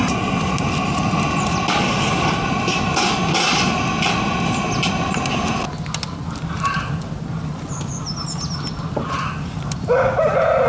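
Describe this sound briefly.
Outdoor backyard ambience with chickens clucking and small birds chirping, and a few sharp clicks.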